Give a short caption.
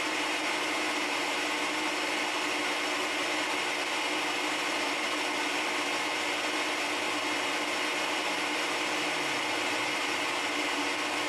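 Steady whirring machine noise, like a fan running, with a constant hum.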